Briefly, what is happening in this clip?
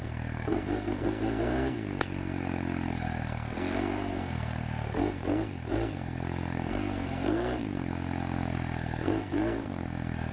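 Honda Monkey's 181cc big-bore single-cylinder four-stroke engine under way on a trail.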